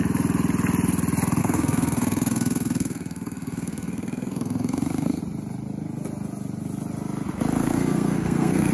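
Predator 212 single-cylinder four-stroke go-kart engine with a stage 5 kit (billet rod and flywheel, aggressive cam, non-EPA carb) running hard as the kart drives. It drops off about 3.5 s in as the kart moves away and grows louder again about 7.5 s in as it comes back.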